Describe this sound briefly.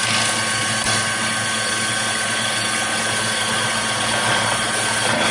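Brother FS101 sewing machine's motor running at high speed, driving the bobbin winder as it fills a plastic bobbin with thread: a steady whir.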